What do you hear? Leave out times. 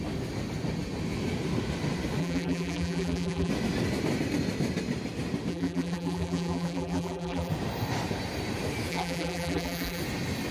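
CN freight train of covered hopper cars and tank cars rolling past at close range: a steady rumble of steel wheels on rail, with the click of wheels over the rail joints.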